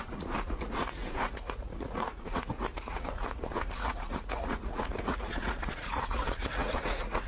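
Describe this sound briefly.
Close-up crunching and chewing of frozen shaved ice, mixed with a metal spoon scraping and scooping the ice in its tray: a dense, unbroken run of crackly crunches.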